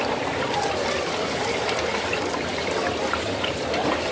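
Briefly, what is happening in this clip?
Hot oil in a wok sizzling steadily as Teochew meat puffs deep-fry, with small crackles and pops throughout.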